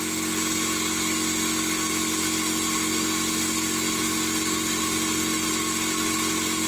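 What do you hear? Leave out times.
Ideal Praktik 40 air plasma cutter cutting 5 mm mild steel: a steady hiss with a constant high whine.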